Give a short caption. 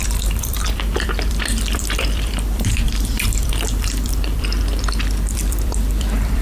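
Close-miked chewing of soft, creamy shrimp gratin, with many small wet mouth clicks. Chopsticks tap against the glass dish now and then.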